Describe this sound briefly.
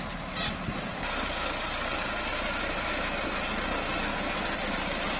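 Massey Ferguson tractor's diesel engine running steadily while pulling a heavily loaded soil trolley.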